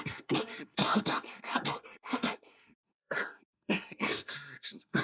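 A man coughing in a rapid string of short, harsh bursts, about three a second, with a brief break a little past halfway.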